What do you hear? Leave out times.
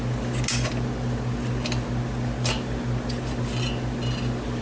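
Light metallic clicks and clinks of small hand tools, a feeler gauge and the valve adjuster, on a motorcycle cylinder head while setting valve clearance.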